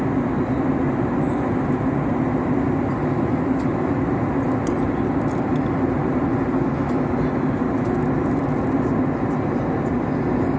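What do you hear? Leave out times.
Airliner cabin noise in cruise flight, heard from inside the cabin: a steady, even rush of engine and airflow noise with a low hum under it.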